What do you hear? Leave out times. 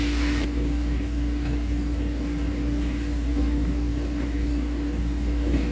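Cabbage steaming in a stainless frying pan on an electric stove.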